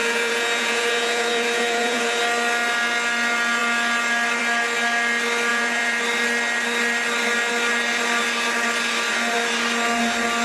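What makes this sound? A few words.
detail sander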